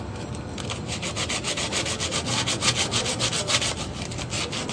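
Rapid back-and-forth hand scrubbing on the metal of a vehicle's rear leaf spring and axle mount, about five scratchy strokes a second. The strokes pause briefly at first and resume about a second in.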